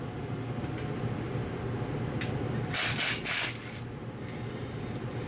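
Hand tools working on the suspension bolts and nut: a few short bursts of scraping and rattling metal about two to three and a half seconds in, over a steady background hum.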